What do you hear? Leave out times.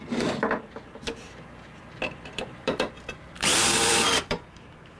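Steel screwdrivers scraping and clicking in the slotted handle bolts of an old Martindale No. 204 machete as they are worked loose, with tools knocking on the wooden workbench. Short irregular clicks and scrapes.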